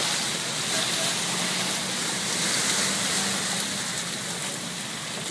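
Shallow water moving and lapping over rocks, a steady hiss.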